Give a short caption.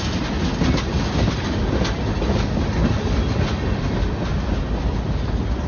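A freight train's tank cars and covered hopper cars rolling past close by: steady wheel-on-rail rumble with repeated clicks of the wheels.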